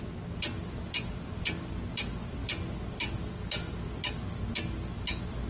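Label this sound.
ticking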